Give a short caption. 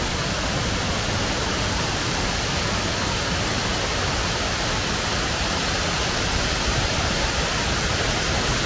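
Steady rush of a waterfall: many thin cascades of water spilling over a rock face and splashing into the stream below.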